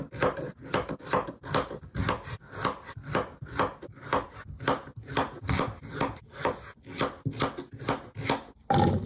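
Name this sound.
knife, tap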